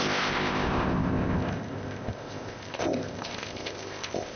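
A vehicle explosion: a loud blast that rolls on as a rumble, dying away over about two seconds, followed by scattered sharp cracks and thuds.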